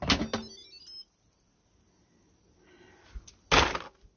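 Instant Pot lid being handled: two short clattering knocks about three and a half seconds apart, the first followed by a faint run of short high beeps.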